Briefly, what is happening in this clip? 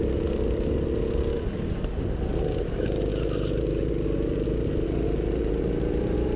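Go-kart engine heard from on board the moving kart, its pitch climbing and falling back over and over as the driver accelerates and eases off through the lap.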